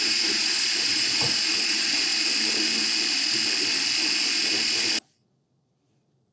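KitchenAid 3.5-cup mini food chopper running with a steady high whine, blending olive oil dripping in through its lid into an emulsified vinaigrette. The sound cuts off suddenly about five seconds in.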